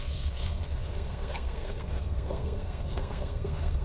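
Steel spoon stirring freshly poured tempering into coconut chutney in a steel bowl: faint, scattered clicks and light scrapes of the spoon against the bowl.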